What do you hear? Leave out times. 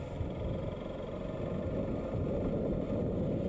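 Bajaj Pulsar NS200 motorcycle's single-cylinder engine running steadily as the bike sets off on the road.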